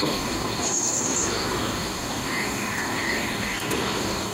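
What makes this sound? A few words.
birds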